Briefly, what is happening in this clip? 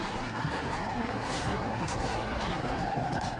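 Steady heavy rumbling with many irregular knocks and clatters: the reactor lid's heavy fuel-channel caps rattling in their sockets as steam pressure builds in the core beneath them.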